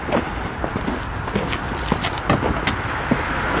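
Footsteps of shoes on concrete paving stones: a series of light, irregular steps, with one sharper click about two and a half seconds in.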